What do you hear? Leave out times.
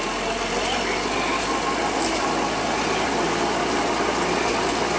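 Large PTO-driven circular buzz saw, powered by a Willys Jeep's engine, cutting wood. The engine and spinning blade run steadily.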